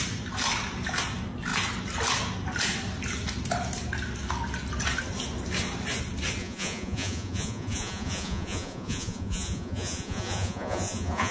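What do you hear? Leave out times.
Giant anteater splashing and sloshing water while rolling and scrubbing in a shallow tub.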